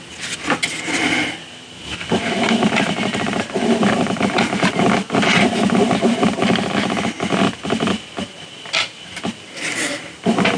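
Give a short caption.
Hard unpainted sculpture-kit pieces being handled and test-fitted. Scattered clicks and taps of parts knocking against each other, with stretches of rubbing and scraping.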